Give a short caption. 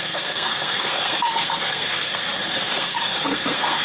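A baby monkey moving over dry leaves on the forest floor: faint scattered rustles and ticks over a steady outdoor hiss.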